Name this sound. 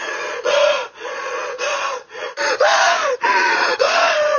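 gasping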